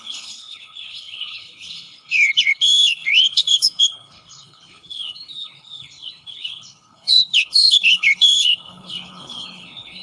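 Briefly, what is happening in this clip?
Oriental magpie-robin (kacer) singing.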